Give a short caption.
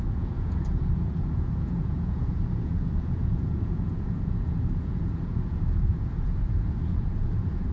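Steady low rumble of road and engine noise inside a car cruising along a paved road.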